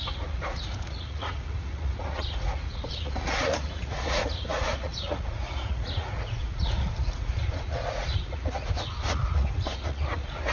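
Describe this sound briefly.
Irregular knocks and scrapes of hands and climbing shoes jamming and shifting in a wooden crack board while the climber hangs and moves upside down along it.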